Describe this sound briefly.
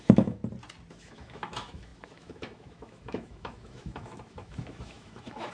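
Irregular clicks, taps and knocks from power cables and plastic wire-tie clips being handled and pressed into place inside a metal desktop PC case.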